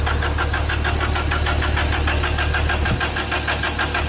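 Subaru EJ20 turbo flat-four being cranked on its starter without firing, its camshaft sensor unplugged to kill spark and fuel so it can build oil pressure after months standing. The cranking beats evenly at about seven a second over a steady low hum.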